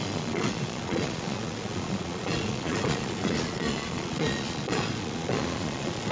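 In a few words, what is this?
train wheels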